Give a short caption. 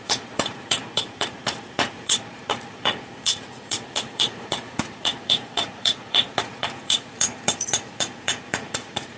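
Antler billet striking the edge of a stone Clovis-point preform.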